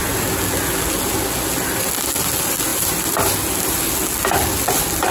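Stir-fried cabbage with carrot, peas and grated coconut sizzling softly in a non-stick kadai. In the second half a spatula tosses and scrapes it in a few quick strokes.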